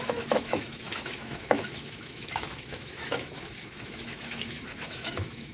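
Banana fritters frying in a wok of hot oil, with scattered crackles and a few clicks of the metal spatula. A cricket chirps in a steady, rapid, even pulse in the background.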